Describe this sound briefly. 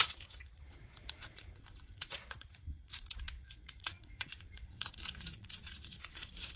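Foil wrapper of a Pokémon booster pack crinkling and crackling in the fingers as it is worked at to tear it open.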